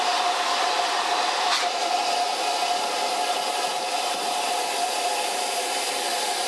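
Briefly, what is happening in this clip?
Steam locomotive letting off steam with a loud, steady hiss carrying a high ringing tone.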